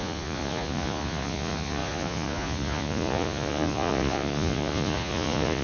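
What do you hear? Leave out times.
Pressure washer spraying a mud-covered dirt bike: a steady hiss of water jetting onto the bike.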